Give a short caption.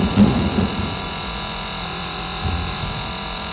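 Steady hum with several steady tones from an AdBlue dosing system running an injector quantity test.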